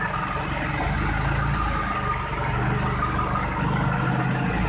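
Low engine rumble of a motor vehicle, swelling slightly about a second in, over a faint hiss.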